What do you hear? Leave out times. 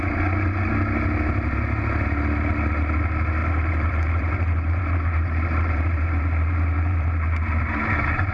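Racing kart engine running at speed, heard close up from on board.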